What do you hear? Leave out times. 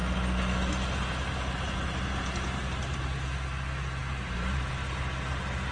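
Heavy diesel engine of earthmoving machinery running steadily at a low, rumbling pitch.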